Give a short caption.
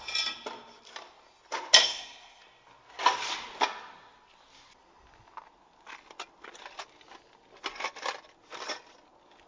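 Hand tools being picked up, handled and set down on a hard stone floor: scattered metal clinks and knocks with some rustling.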